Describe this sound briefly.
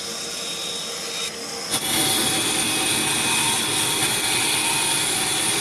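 Band saw running steadily, with a constant high whine over the motor and blade noise.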